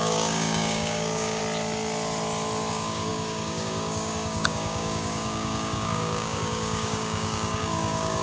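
Backpack power sprayer's motor running with a steady hum.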